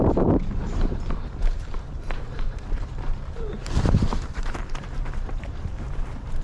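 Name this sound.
horse hooves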